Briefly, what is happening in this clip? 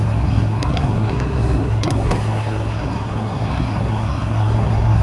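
Steady low engine drone of a motor vehicle, swelling slowly, with a few faint, brief sharper sounds on top.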